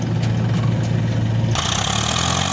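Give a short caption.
Swaraj 744 FE tractor's three-cylinder diesel engine idling steadily.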